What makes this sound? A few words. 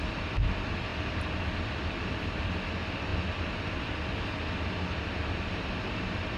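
room tone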